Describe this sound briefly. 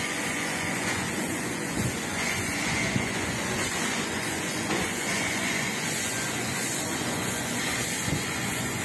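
CNC hydraulic press brake running, giving a steady, even hiss-like machine noise.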